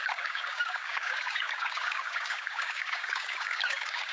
Overschiese Dorpsstraat, Rotterdam, Netherlands - Underwater recording. Windy day
Underwater recording using 2 hydrophones. Very windy day.